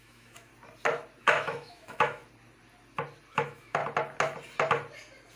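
Kitchen knife cutting through soft risen dough and knocking on a wooden cutting board, a dozen or so uneven taps starting about half a second in, some in quick runs.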